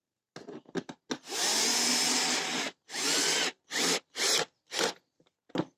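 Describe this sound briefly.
Cordless drill-driver spinning screws in a plastic air filter housing.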